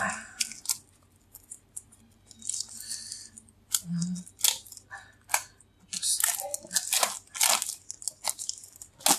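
Clear plastic wrap on a small cardboard box being pried at with a pen, then torn and crinkled off: irregular crackles, rustles and small clicks, busiest in the second half.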